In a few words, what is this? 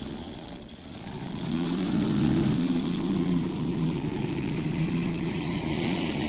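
loader rickshaw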